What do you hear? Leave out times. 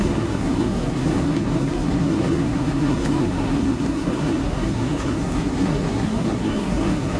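Steady engine and air noise inside the cabin of a Boeing 767-300 rolling out on the runway after landing, with a constant low drone under an even rushing noise.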